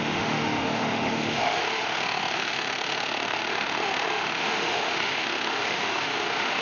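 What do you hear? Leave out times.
Truck-mounted drum wood chipper running at full speed.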